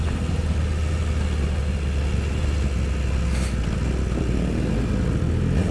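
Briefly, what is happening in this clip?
BMW S1000RR's inline-four engine under way, running without its exhaust end can.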